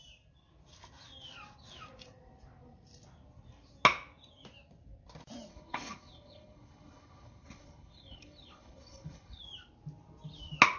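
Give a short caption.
Meat cleaver chopping small fish on a thick round wooden chopping block: a handful of sharp chops, several in quick pairs, with long pauses between. Chickens cluck faintly in the background.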